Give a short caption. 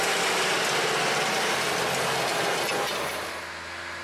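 New Holland T7.230 tractor running under load while pulling a seed drill through soil.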